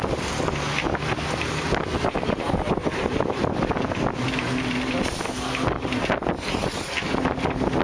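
Moving road vehicle: engine drone under loud wind buffeting the microphone and road noise.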